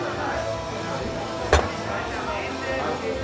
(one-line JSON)
{"title": "berlin, manteuffelstraße: club - the city, the country & me: confusion of tongues?", "date": "2016-07-03 02:03:00", "description": "french tourist ordering tequila\nthe city, the country & me: july 3, 2016", "latitude": "52.50", "longitude": "13.43", "altitude": "40", "timezone": "Europe/Berlin"}